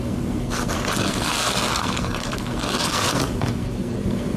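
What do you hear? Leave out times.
Plastic film around durian pieces in a plastic tray crinkling as it is handled, in three separate bursts.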